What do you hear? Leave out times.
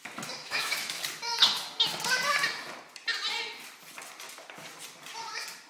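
A rubber squeaky dog toy being squeezed over and over in quick runs of high squeaks, with short pauses between the runs.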